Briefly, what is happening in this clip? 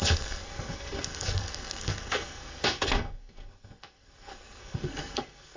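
Clicks and knocks of a door being handled.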